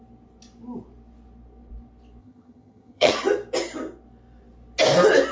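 A woman coughing hard from the heat of chipotle pepper: two coughs about three seconds in, then a longer fit near the end.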